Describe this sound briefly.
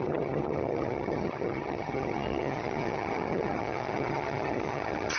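WDM3D diesel locomotive with its 16-cylinder ALCO-design engine hauling a goods train toward and past, the engine and wagon wheels making a steady rumble.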